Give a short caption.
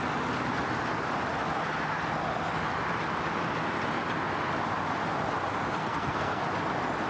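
Steady city road traffic noise, cars and other motor vehicles passing.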